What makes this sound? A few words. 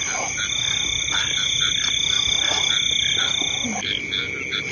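frog chorus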